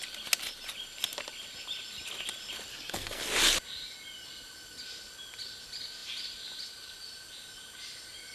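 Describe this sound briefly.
Forest ambience: birds chirping over a steady high tone, with scattered clicks and rustles.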